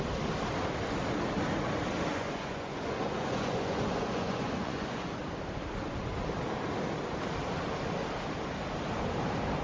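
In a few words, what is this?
ocean waves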